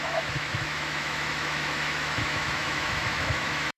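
Steady hiss and low hum of the control-room audio feed, with a few faint low thumps. The sound cuts off abruptly just before the end.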